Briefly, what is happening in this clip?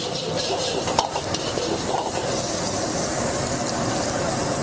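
Vegetables and noodles sizzling in a large iron wok while a long-handled metal ladle stirs and scrapes them, with frequent sharp clanks of the ladle against the wok.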